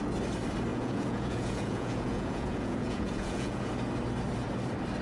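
Electric deli meat slicer running with a steady motor hum while a roast is pushed back and forth across its spinning blade, with a few faint swishes as slices are cut.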